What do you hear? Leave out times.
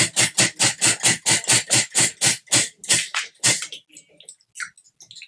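Spinning prize wheel, its rim pegs ticking against the pointer.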